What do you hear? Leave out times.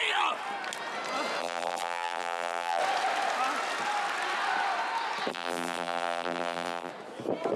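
Arena crowd noise with shouts and calls.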